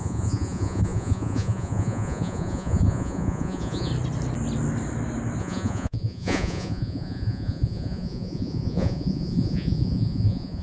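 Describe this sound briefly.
Insects droning in a steady high-pitched whine over a low rumble.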